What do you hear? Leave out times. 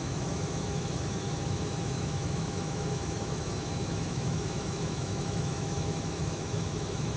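Turboprop engines of a DHC-8 Q300 (Dash 8) running as it taxis.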